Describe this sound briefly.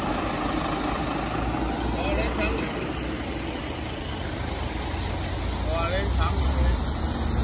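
A steady low rumble of vehicle engines running, with people's voices talking faintly now and then in the background.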